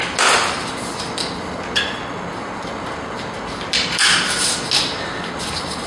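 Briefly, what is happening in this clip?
Tin snips cutting through a Trim-Tex PVC plastic chamfer bead offcut, each bite a sharp snap.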